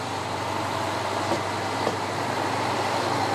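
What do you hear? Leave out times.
JR Shikoku 2000 series diesel express train passing through the station.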